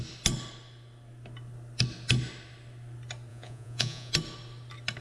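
Hammer striking a steel drift punch to tap a bearing race down into a Bonfiglioli final drive gearbox housing: sharp metal-on-metal taps, mostly in pairs about two seconds apart. The race is being tapped around its edge so it seats straight rather than cockeyed.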